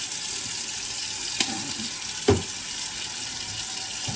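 Hot water running steadily from a kitchen tap into a sink as it fills for washing up. A sharp knock sounds about halfway through, and a lighter one near the end.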